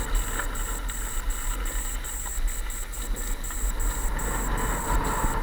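Wind buffeting a helmet-mounted camera's microphone, with the steady rumble of mountain bike tyres rolling over a gravel trail.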